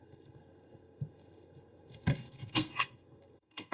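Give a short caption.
A chef's knife chopping green onion on a cutting board: separate sharp knocks in uneven runs, with short pauses.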